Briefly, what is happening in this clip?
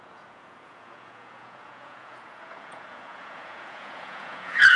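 A police car approaches, its noise growing louder.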